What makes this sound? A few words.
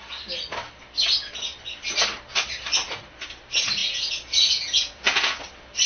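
rustling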